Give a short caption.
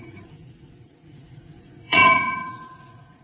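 Microwave oven running with a steady hum while an egg cooks inside, with a few sharp pops now and then from the egg.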